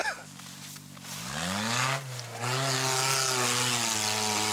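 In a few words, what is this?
off-road vehicle engine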